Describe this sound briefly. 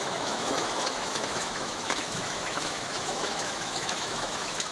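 Steady rushing of rain and floodwater running across a flooded street.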